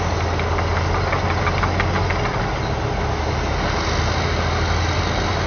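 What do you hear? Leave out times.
Diesel dump truck engine running with a steady low hum.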